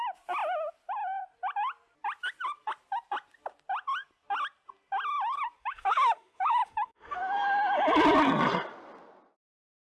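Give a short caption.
An owl hoots in short runs of about three low hoots each.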